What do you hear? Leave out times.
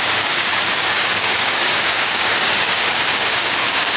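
A steady, even rushing noise with no tone or rhythm.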